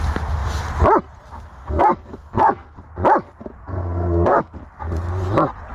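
Long-haired German Shepherd barking: six short, sharp barks about a second apart.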